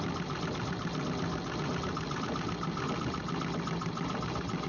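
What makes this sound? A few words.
sewing machine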